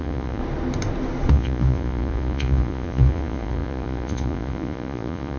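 Scattered sharp clicks and light knocks at a computer desk, a handful spread irregularly, over a steady low hum.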